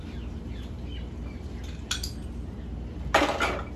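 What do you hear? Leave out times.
Young cockatiels calling.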